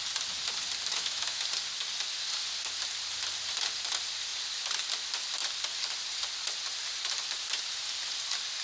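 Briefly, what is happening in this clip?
Steady rain falling: an even hiss, with many close drops ticking sharply and irregularly on nearby surfaces.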